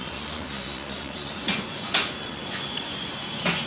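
Low steady room noise with three brief soft knocks or clicks: two close together about halfway through and one near the end.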